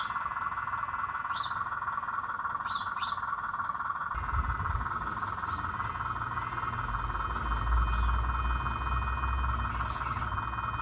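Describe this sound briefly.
Steady outdoor chorus of frogs in a constant trilling band.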